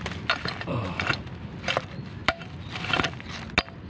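A hand digging tool scraping and chopping at soil and stones in a string of short strokes, with a couple of sharp knocks near the end.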